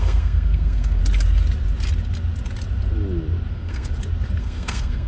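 Low steady rumble inside a car, with scattered crinkles and clicks of a fast-food burger wrapper being handled and opened. About three seconds in comes a brief low coo-like sound.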